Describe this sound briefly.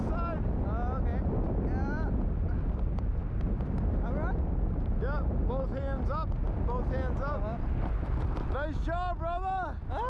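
Wind rushing over the helmet or hand camera's microphone during a tandem parachute descent under canopy: a loud, steady rush with no breaks.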